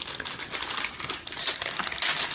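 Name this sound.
snack wrapper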